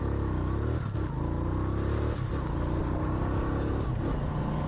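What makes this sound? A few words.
motorcycle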